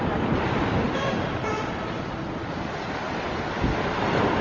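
Wind and sea surf: a steady rushing noise, with wind buffeting the microphone.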